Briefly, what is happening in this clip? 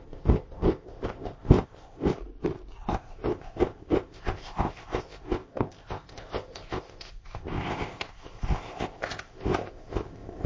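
Blue frozen ice being bitten and chewed close to a clip-on microphone: a fast, continuous run of crisp crunches and crackles.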